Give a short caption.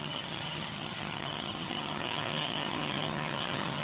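Small propeller-driven training aircraft flying overhead, its engine and propeller giving a steady drone.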